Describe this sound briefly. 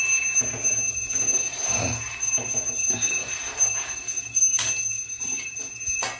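Steel ladle stirring the rajma gravy in a steel kadai, knocking against the pan now and then.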